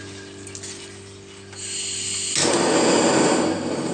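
Handheld butane torch being lit: a faint gas hiss starts, a sharp ignition click comes about two and a half seconds in, and the flame then runs with a steady rushing hiss. The torch is lit to pop the air bubbles rising in the wet acrylic paint.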